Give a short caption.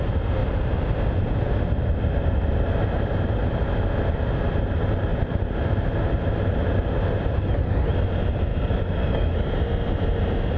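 Triumph Speed Triple's three-cylinder engine running under way, its note rising and falling with the throttle, with wind rushing over the microphone.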